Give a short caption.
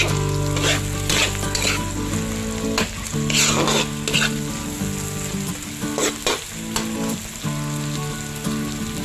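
Sliced onion, garlic, ginger and red pepper sizzling in oil in a wok, stirred with a metal spatula that scrapes and knocks against the pan at irregular moments.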